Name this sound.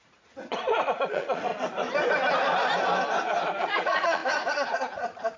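audience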